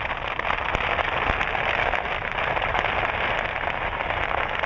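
Dense, steady crackling with many small sharp pops scattered through it: a fireworks stand burning, its stock of fireworks going off in the fire.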